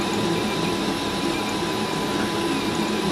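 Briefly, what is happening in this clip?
RepRap Huxley 3D printer printing, its stepper motors whirring as the extruder head moves over the part, with a steady high whine.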